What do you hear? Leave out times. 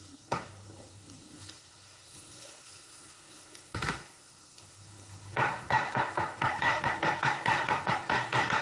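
An omelette frying quietly in a pan, with a spatula working it and two sharp knocks.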